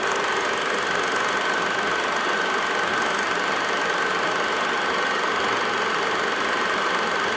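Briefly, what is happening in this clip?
Film projector running.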